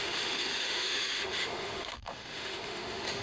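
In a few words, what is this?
CD player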